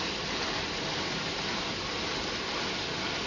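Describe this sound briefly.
Steady rush of water flowing through a combi drum filter running a flow test, an even hiss without any beat or pitch.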